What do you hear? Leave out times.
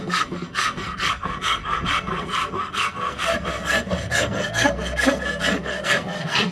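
Machete blade chopping into a wooden axe-handle blank in rapid, evenly spaced strokes. After a short break, a flat metal file rasps back and forth along the wooden handle.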